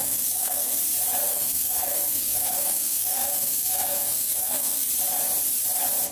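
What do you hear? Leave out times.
Graco airless paint sprayer spraying paint through the tip of a pole gun.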